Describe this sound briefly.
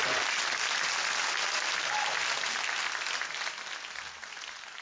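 Audience applauding, a dense patter of many hands clapping that fades away gradually to near silence.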